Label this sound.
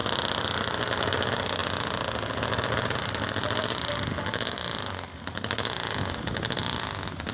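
motorcycle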